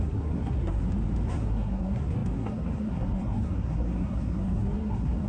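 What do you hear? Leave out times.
Cabin noise of a Boeing 737-800 rolling out on the runway after touchdown: a loud, steady low rumble from the wheels and CFM56-7B engines, with occasional short knocks and rattles.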